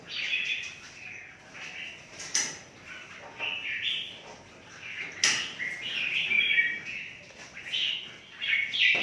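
Caged songbirds chirping again and again, with two sharp clicks and a short rustle near the end.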